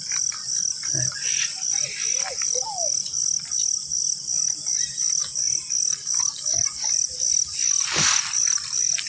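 Night insects chirping in a steady high-pitched pulse about three times a second. Once, late on, a single thump.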